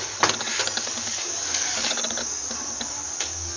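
A few sharp clicks and knocks, about half a second and half a second in and again near the end, with light ticking between them: handling noise close to an electric pressure cooker's pot. A steady high-pitched whine runs underneath.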